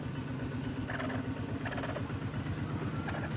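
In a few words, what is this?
chicken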